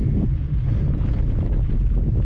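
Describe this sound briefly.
Wind buffeting the microphone of a mountain bike rider going fast, over the rumble and rattle of the bike's tyres on a rough dirt trail.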